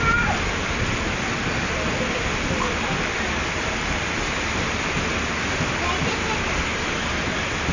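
LHB passenger coaches of a departing express rolling past at low speed, a steady even noise of wheels running on the rails.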